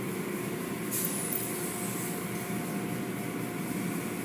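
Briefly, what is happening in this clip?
Automatic tunnel car wash running: a steady mechanical rumble of the wash machinery as the cloth curtains and brushes work over a vehicle.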